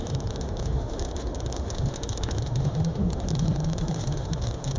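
A bicycle ridden over a grassy trail: tyres running through grass with a dense run of fine clicks and rattle from the bike and a low hum from about two and a half seconds in.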